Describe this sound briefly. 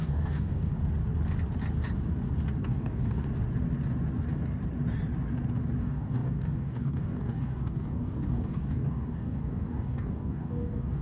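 Airbus A330's Rolls-Royce Trent 700 turbofans at takeoff thrust, heard inside the cabin over the wing.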